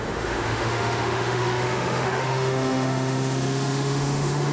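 A car engine running at steady, slowly climbing revs as the car drives off on a wet road, over a steady hiss of tyres on wet tarmac.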